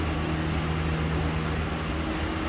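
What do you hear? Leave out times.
Escalator running, a steady mechanical hum and drone whose pitched tones drop out briefly a few times.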